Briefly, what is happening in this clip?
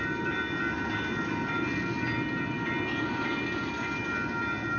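Double-stack container freight train rolling past at close range: a steady rumble of steel wheels on rail from the passing well cars, with steady high-pitched tones ringing above it.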